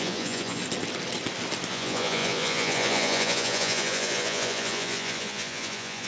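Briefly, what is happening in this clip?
HO-scale model train of tank wagons running past on the layout's track, wheels and motor rattling along the rails.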